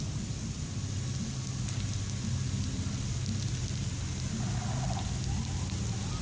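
Steady rain pattering on leaves, an even hiss with scattered drop ticks and a low rumble underneath.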